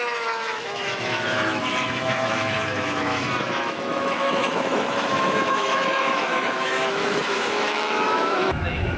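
A pack of 600 cc racing motorcycles at high revs, several engine notes overlapping, their pitches falling as they go by and rising again as the riders accelerate. The sound changes abruptly to a lower rumble near the end.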